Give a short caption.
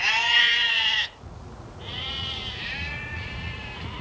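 Sheep bleating, a string of about seven wavering calls.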